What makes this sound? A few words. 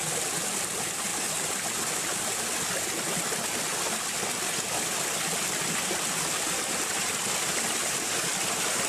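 waterfall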